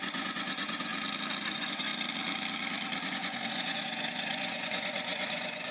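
UMS 125 cc engine of a quarter-scale model warbird running steadily on the ground, propeller turning.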